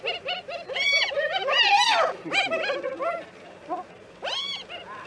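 Spotted hyenas giggling in a squabble over food: rapid runs of short high-pitched calls that rise and fall, dense for about three seconds and then thinning to a few single calls. The giggle is a sign of nervous energy, not of enjoyment.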